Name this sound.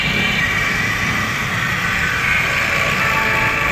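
key cutting machine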